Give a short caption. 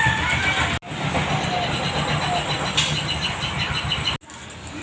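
A low, steady rumble like a running engine or motor.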